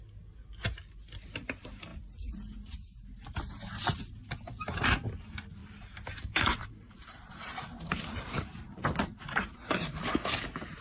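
Handling noise from a CD in its plastic jewel case and its paper booklet: scattered plastic clicks and paper rustling, with one sharp click a little past halfway.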